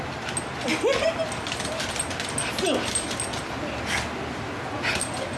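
Small shaggy dog whining softly, two short whines about two seconds apart.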